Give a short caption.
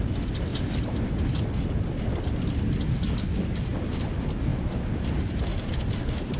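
Steady rumble of a dog-drawn rig rolling over a rough dirt track behind a running team of Siberian huskies, with wind on the microphone and scattered small clicks and rattles.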